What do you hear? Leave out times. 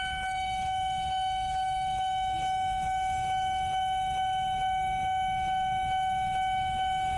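Railway level-crossing warning alarm sounding one steady, unbroken high tone, loud, signalling that a train is approaching and the crossing is closed. Underneath it is the low rumble of motorcycles and cars idling in the traffic queue.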